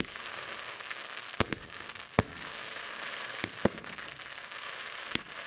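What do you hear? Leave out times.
A consumer fireworks battery (cake) firing in a continuous sequence.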